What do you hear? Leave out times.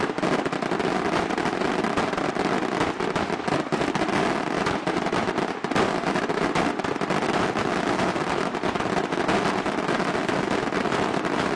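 Fireworks display: aerial shells bursting with loud bangs.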